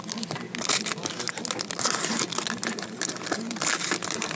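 A sports card pack's shiny wrapper being torn open and crinkled by hand: a dense, irregular run of sharp crackles, loudest about a second in and again near four seconds.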